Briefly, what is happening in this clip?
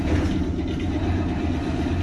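Inside a 719 series 5000-subseries electric train car: the sliding doors open and later close.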